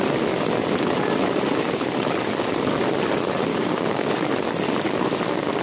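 Heavy rain pouring down in a steady, dense hiss on pavement and road.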